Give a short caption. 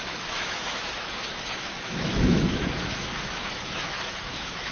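Heavy rain pouring down in a violent storm, a loud steady rush.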